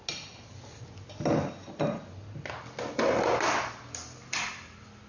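The lid of a Semp electric sandwich grill being closed and handled: a handful of short plastic knocks and clacks, the loudest about three seconds in.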